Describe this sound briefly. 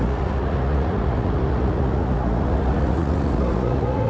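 Riding a motorcycle through city traffic: a steady low rumble of engine, wind and surrounding vehicles.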